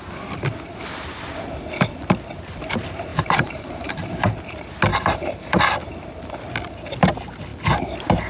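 A man eating grilled steak: irregular sharp clicks and taps of chewing and of handling the food, about ten in all, the loudest a few near the middle.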